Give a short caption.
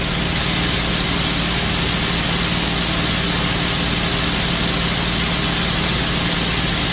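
P-51 Mustang's V-12 piston engine running steadily at cruise power, heard on board with the rush of airflow over the airframe. The drone holds an even pitch and level with no change in power.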